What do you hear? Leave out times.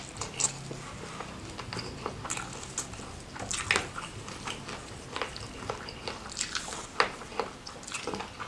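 Close-miked eating of crab and shrimp in Padang sauce: biting, crunching and chewing with wet mouth sounds.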